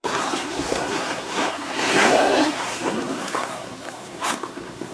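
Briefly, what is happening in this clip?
Young American water spaniel puppies whimpering and crying.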